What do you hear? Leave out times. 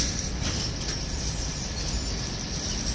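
Open box wagons of an engineering train rolling past on the rails: a steady rumble with sharp knocks of wheels over rail joints at irregular intervals, and a faint, steady high-pitched squeal.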